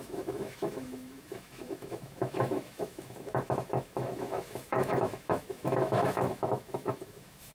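Steel wool and thin steel wire being handled and twisted together on a wooden tabletop: irregular rustling, scratching and small clicks that come in bursts. Near the end it cuts abruptly to a steadier outdoor background with a few sharp ticks.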